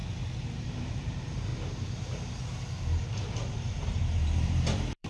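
Dump truck's diesel engine running while its raised bed tips a load of wet clay soil out past the swinging tailgate. The engine grows louder from about three seconds in, with a few faint knocks near the end, and the sound cuts out for a moment just before the end.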